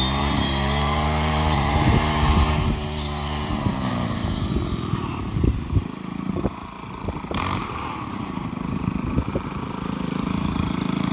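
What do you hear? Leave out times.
Gas string trimmer engine running at high revs, its pitch dipping and recovering again and again as it loads up cutting through tall, thick weeds.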